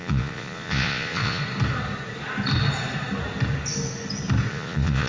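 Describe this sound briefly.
Basketball bouncing on a gym floor in uneven dribbles, with sneakers squeaking on the court several times.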